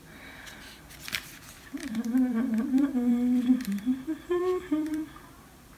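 A woman humming to herself, a wavering tune of a few drawn-out notes that starts about one and a half seconds in and lasts about three seconds.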